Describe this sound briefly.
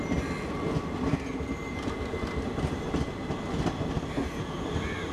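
Passenger coaches of an Indian Railways train rolling past: a continuous loud rumble of steel wheels on the rails, with a clickety-clack as the wheels cross the rail joints.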